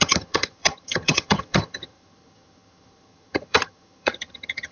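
Typing on a computer keyboard: a quick run of key clicks for about two seconds, a pause, then more scattered keystrokes from a little past halfway.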